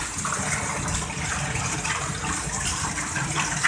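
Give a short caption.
Heavy rain falling steadily: a dense, even hiss of drops with many small splashes.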